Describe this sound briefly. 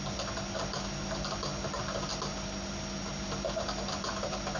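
Typing on a computer keyboard: quick, irregular key clicks in runs, over a steady background hum.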